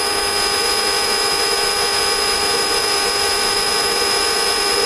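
Steady hiss and electrical hum of a light aircraft's intercom audio feed, with several faint fixed tones held throughout and no change in level.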